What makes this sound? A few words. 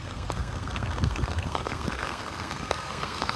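rain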